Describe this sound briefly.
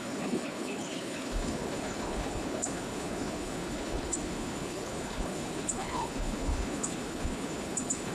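Steady rush of flowing river water.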